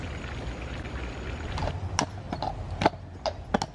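A steady hiss, then from about two seconds in a horse's hooves clip-clopping on pavement, uneven sharp knocks drawing the horse-drawn carriage nearer.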